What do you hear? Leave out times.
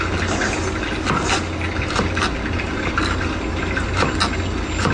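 Chef's knife chopping ginger on a plastic cutting board.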